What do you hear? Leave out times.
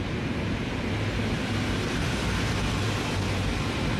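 Steady outdoor background noise: a low rumble with a hiss above it that grows slowly louder.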